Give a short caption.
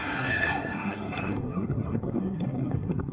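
Wind rumbling on the camera microphone over an open playing field.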